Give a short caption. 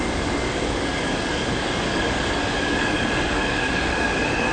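Underground metro station with trains standing at the platform, a steady rumble and hiss.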